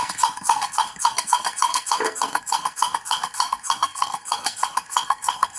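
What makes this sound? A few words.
vacuum pump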